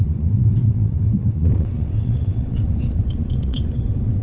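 Steady low engine and road rumble inside a moving car's cabin, with a few light clicks and rattles about three seconds in.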